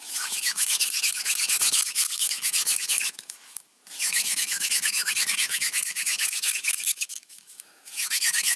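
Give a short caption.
Hand-drill fire friction: a wooden spindle spun back and forth between the palms, grinding in the notch of a wooden hearth board.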